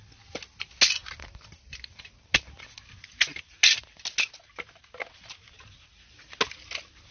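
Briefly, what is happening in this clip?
Pieces of dry scrap wood knocking and clattering together in irregular clicks as they are handled and stacked into a pile.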